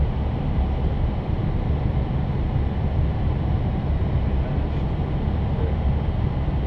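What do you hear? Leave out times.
Steady low rumble inside an Airbus A320's cockpit in flight on approach: the constant noise of airflow and the engines.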